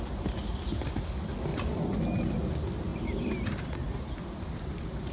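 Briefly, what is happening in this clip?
Hoofbeats of a showjumping horse cantering on a sand arena surface, soft dull strides over a steady low outdoor rumble.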